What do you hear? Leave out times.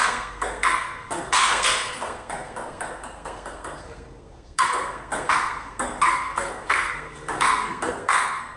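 Table tennis rally.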